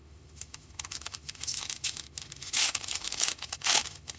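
The plastic wrapper of a 2023 Topps Heritage High Number baseball card pack crinkling and tearing as it is ripped open. A run of quick crackles, loudest in the last second and a half.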